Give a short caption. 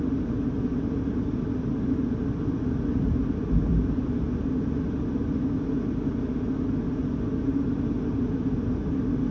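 Steady low rumbling noise of storm wind heard from inside a car cabin.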